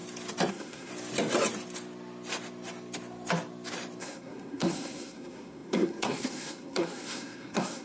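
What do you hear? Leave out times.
Bare hands scraping and scooping thick frost inside a freezer: a long run of short, irregular scrapes and crunches, with a steady low hum underneath.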